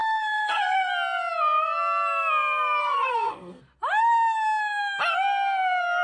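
A black-and-white husky puppy howling: two long howls, each rising quickly at the start and then sliding slowly down in pitch, with a short crack in the voice partway through each. The second howl begins about three and a half seconds in.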